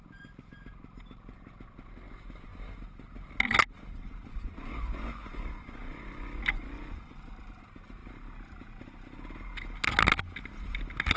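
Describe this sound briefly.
Off-road motorcycle engine running at low speed on a rough trail, under several sharp clattering knocks from the bike and camera being jolted over roots and rocks.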